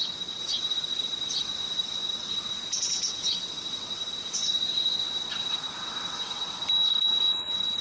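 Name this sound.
chime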